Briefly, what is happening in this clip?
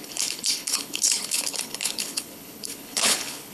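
Plastic backing sheet crinkling and crackling in the hands as squares of white adhesive putty are peeled off it: many short crackles.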